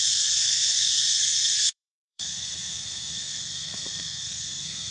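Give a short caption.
Steady, high-pitched insect chorus droning without a break in layered tones.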